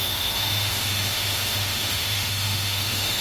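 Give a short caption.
Drill spinning a wire wheel against a parallel clamp's metal bar, scrubbing off dried wood glue: a steady motor whine with the scratch of the wire bristles.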